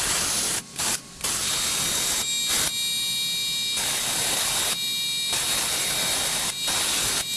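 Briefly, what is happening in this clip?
Hypertherm plasma cutter hissing as it cuts through the steel frame horn of a car chassis, the arc stopping and restarting in repeated bursts.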